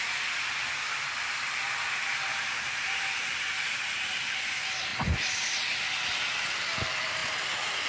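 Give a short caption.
HO scale model trains running on track: a steady rolling rattle of small wheels on the rails, with a faint motor hum that wavers in pitch.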